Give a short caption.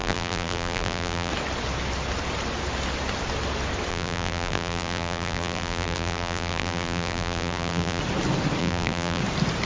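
Gentle steady rain: an even hiss with scattered single drops ticking close by, over a low hum.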